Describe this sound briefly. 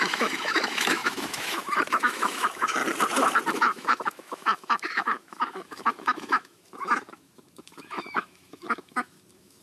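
A group of domestic ducks quacking in rapid, continuous chatter.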